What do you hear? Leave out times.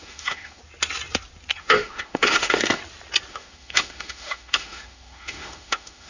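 A metal garden shovel digging into soil.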